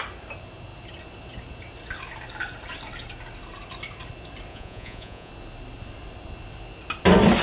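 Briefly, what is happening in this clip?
A drink trickling from a glass carafe into a ceramic mug, with a few light clicks of glass and cup handling.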